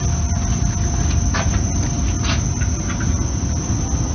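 Insects trilling in a steady, high-pitched, unbroken drone over a low background rumble, with a couple of faint clicks.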